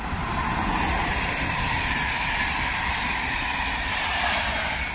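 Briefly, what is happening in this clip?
Passenger train coaches rolling past on the rails: a steady rush of wheel and rail noise with a faint ringing hum.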